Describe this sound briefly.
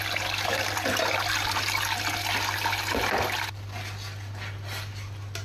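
Kitchen tap water running into a sink while soapy ceramic bowls are rinsed.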